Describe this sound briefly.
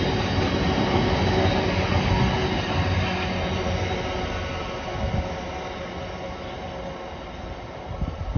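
GB Railfreight Class 66 diesel locomotive passing close by, its EMD two-stroke engine growing louder on approach.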